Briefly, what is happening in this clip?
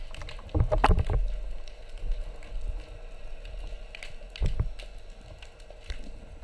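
Underwater camera audio: muffled knocks and thumps against the waterproof housing with water rushing past, coming irregularly and thickest in the first two-thirds, over a faint steady hum.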